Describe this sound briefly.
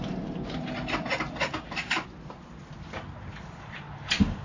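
Irregular clicks and knocks from someone moving through a wooden duck pen with a gravel floor.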